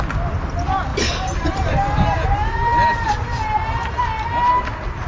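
A high-pitched voice holding one long, slightly wavering call for about three and a half seconds, over a low steady rumble.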